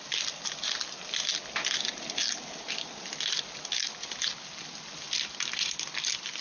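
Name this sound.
spice grinder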